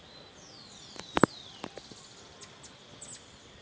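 Small birds chirping in the trees, with short high calls that slide quickly downward, several in a cluster about three seconds in. About one and a half seconds in there is one sharp, loud click, with a few fainter ones around it.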